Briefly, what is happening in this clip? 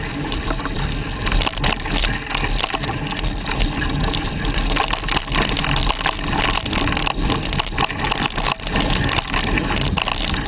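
Mountain bike riding fast along a dirt singletrack: tyres crunching over dry twigs and forest debris, with a constant clatter of small knocks and rattles from the bike over the rough ground, and a steady low wind rumble on the microphone.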